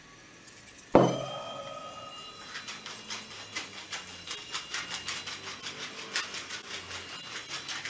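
A sharp knock with a ringing tone about a second in, then a steady run of fast clicks as salt is shaken and a wooden pepper mill is ground over the dish.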